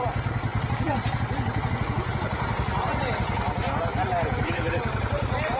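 Motorcycle engine running at low revs with a fast, even pulse, with men talking over it.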